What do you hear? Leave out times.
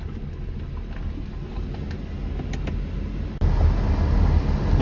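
Car driving slowly.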